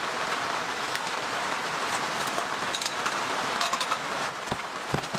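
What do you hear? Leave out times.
Steady heavy rain falling, an even dense hiss, with a few light clicks and knocks.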